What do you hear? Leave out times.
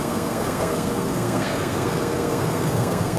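YDN-85 plastic waste film recycling machine running steadily: a loud, even machine noise with a thin steady hum through it.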